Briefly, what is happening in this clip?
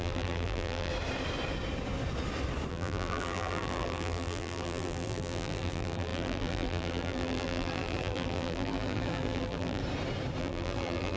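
Intermodal freight train cars rolling past: a steady rumble and clatter of steel wheels on the rails, with a faint thin wheel squeal on top.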